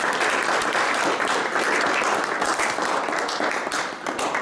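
Audience applauding: dense clapping from many hands that thins out near the end.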